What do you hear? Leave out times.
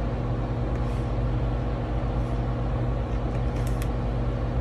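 A steady low electrical or mechanical hum with a few faint light clicks scattered through it.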